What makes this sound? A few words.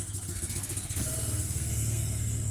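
vehicle engine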